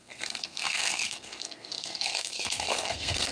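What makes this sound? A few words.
paper packaging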